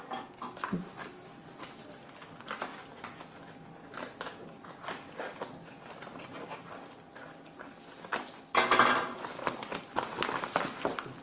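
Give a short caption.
A postal mailer bag crinkling and rustling as it is torn open by hand.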